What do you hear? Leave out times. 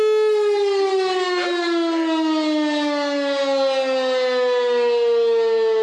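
Rotary siren sounding a fire alarm.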